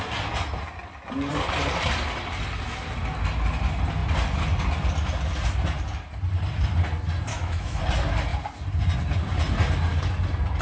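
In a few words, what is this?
wheel removal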